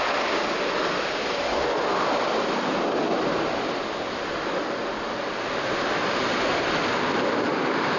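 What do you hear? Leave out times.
Boeing 777-300ER's twin GE90 jet engines as the airliner lands and rolls out on the runway.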